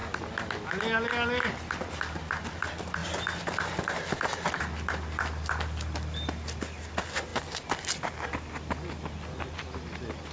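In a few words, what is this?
footsteps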